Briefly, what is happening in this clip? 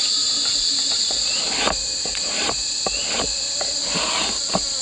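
Steady, high-pitched insect chorus, two even tones droning without a break.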